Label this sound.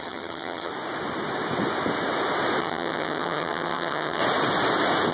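wind in trees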